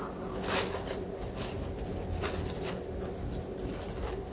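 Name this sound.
ribbon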